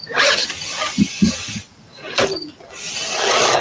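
Element RC Utron trail truck crawling up a rock step: the small electric motor and drivetrain whir under load and the tires scrabble on the rock, with a sharp knock about two and a half seconds in and the noise swelling toward the end.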